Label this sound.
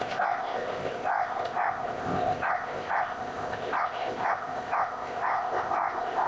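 dog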